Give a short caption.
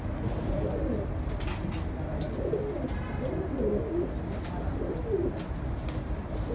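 Domestic pigeons cooing, many short low coos overlapping and repeating throughout, with a few faint clicks.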